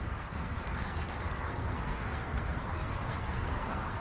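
Felt-tip marker writing on a paper flip-chart pad: a run of short, quick strokes as words are written out.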